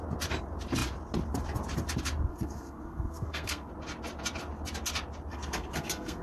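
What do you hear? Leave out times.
Irregular light clicks, taps and rustling of parts being handled while a gas grill is assembled.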